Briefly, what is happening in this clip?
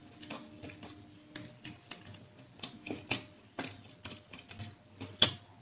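Close-miked eating of rice and chicken curry by hand.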